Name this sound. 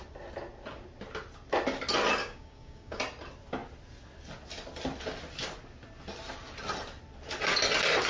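makeup containers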